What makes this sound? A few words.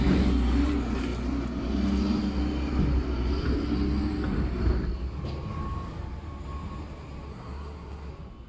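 wheel loader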